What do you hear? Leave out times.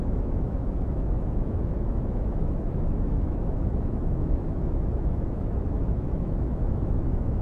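Brown noise: a steady, unchanging deep hiss, heaviest in the low rumble and thinning out toward the highs.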